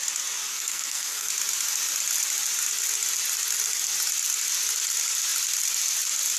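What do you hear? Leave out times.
KATO N-gauge model trains running on plastic track: a steady rattling rush of small wheels and motor with a faint hum.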